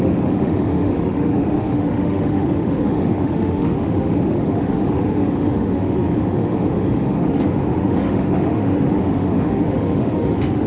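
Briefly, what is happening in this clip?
Steady in-flight cabin noise of an Airbus A320neo: engine and airflow rumble heard from inside the cabin by the wing, with a steady hum in the low-middle range.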